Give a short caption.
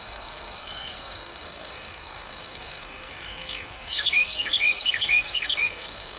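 Steady high-pitched chorus of field insects such as grasshoppers and cicadas.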